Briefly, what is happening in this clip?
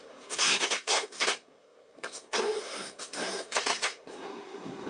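Wooden desk parts being handled and knocked into place, a string of sharp knocks and clattering clicks over a faint steady hum.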